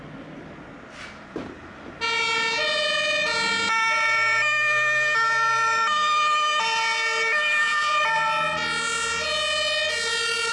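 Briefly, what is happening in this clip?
German two-tone emergency-vehicle siren (Martinshorn) on fire engines, alternating steadily between a high and a low note.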